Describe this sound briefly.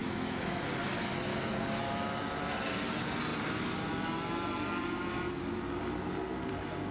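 Sport motorcycles running hard on a race circuit, engines revving and accelerating.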